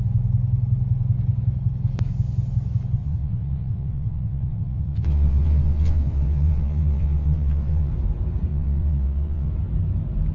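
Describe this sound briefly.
Steady low rumble of a car's engine and road noise heard from inside the cabin while driving.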